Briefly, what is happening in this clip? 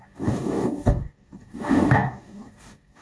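A cardboard box handled with gloved hands.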